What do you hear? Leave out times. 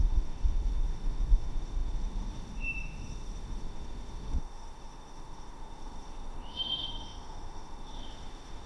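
Outdoor woodland ambience: a steady, pulsing high insect trill with scattered short bird chirps.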